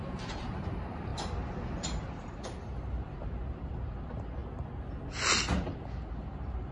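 A New Jersey Transit Comet commuter train standing at the platform, with a steady low rumble of idling equipment. Short puffs of air hiss come between about one and two and a half seconds in, and a louder burst of compressed air hisses for about half a second a little before five and a half seconds in.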